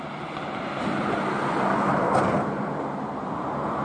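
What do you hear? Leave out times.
Road traffic: cars passing one after another, their tyre and engine noise swelling and fading in a string of passes.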